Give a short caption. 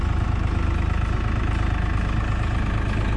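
Tractor engine running steadily on a tractor-mounted mini combine harvester, the Panesar TMC-700.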